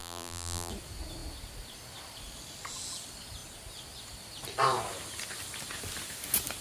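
Outdoor farmyard sound with faint, high chirps repeating. About four and a half seconds in comes one short, loud animal call, and near the end two sharp clicks.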